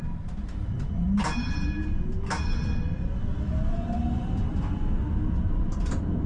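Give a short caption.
Amsterdam city tram pulling away from a stop.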